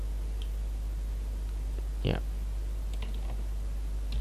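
A few faint clicks of a computer mouse or keys as on-screen text is selected and copied, over a steady low electrical hum. About halfway in there is one brief voiced sound.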